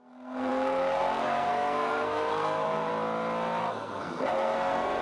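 Classic air-cooled Porsche 911 flat-six engine accelerating hard, its pitch rising, with a gear change about three and a half seconds in before it pulls again. The sound fades in at the start and fades out at the end.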